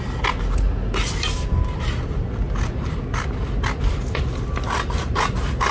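Scissors cutting through a sheet of white glossy adhesive vinyl film (skotlet): a run of short snips at an uneven pace, with the blades rubbing through the sheet.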